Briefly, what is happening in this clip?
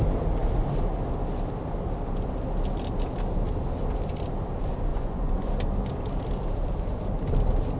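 A 2009 Range Rover 3.6 TDV8 diesel V8 being driven, with a steady low engine and road rumble.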